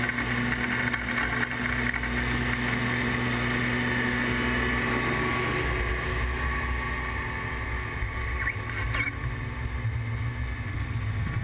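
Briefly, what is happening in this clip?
Twin Yamaha 150 HPDI two-stroke V6 outboards running steadily at speed, with water rushing in the wake close behind them.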